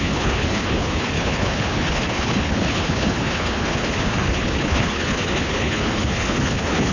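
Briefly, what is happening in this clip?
Steady rushing noise of a rain-fed lahar (a flood of mud, water and volcanic debris) running over still-hot pyroclastic-flow deposits that are steaming as the water meets them, with a heavy low rumble.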